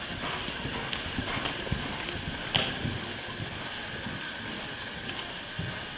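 Horse cantering on the sand footing of an indoor riding arena, dull hoofbeats thudding unevenly, with a sharp knock about two and a half seconds in.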